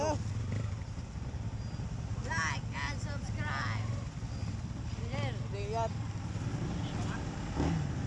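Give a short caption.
Motor scooter engine running steadily at idle and low speed, a constant low hum, while people nearby talk over it.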